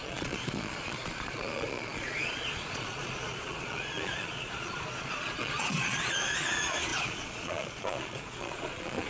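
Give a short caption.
Radio-controlled 2WD stadium trucks racing on a dirt track.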